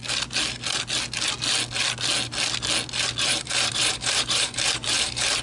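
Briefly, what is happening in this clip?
Brass N scale Shay truck rasping with each roll as it is pushed firmly back and forth along the track by a finger.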